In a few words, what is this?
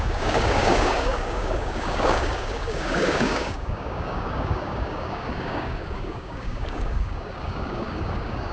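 sea waves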